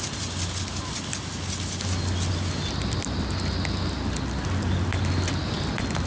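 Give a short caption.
Sparse crackling and popping of a wood campfire burning under a cooking grill, over a faint low hum.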